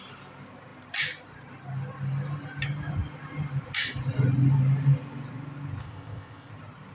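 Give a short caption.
Old copper winding being cut and pulled out of a pump motor's steel stator with a metal tool.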